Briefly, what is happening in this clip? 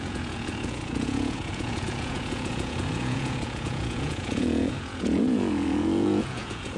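Single-cylinder two-stroke engine of a 2019 KTM 300 XC-W TPI dirt bike under way, the throttle opened in repeated bursts of revving and shut off between them.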